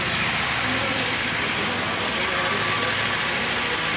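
A steady mechanical hum with an even hiss over it, like a running engine, unchanging throughout.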